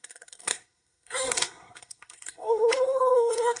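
Plastic putty packet crinkling and clicking as it is worked open, then a child's long drawn-out vocal 'ooh' held on one pitch from about two and a half seconds in.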